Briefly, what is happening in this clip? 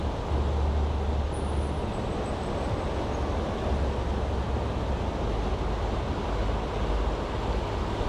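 River water pouring over a low concrete weir: a steady rushing, with wind gusting on the microphone as an uneven low rumble.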